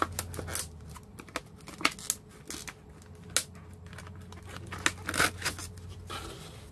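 Clear plastic blister pack crackling and clicking in the hands as it is flexed and pried to get the trading card out, with irregular crackles and a few louder snaps.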